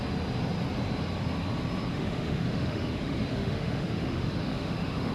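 Commercial air-handling equipment running: a steady low rush of air and machinery with faint constant high tones, without change.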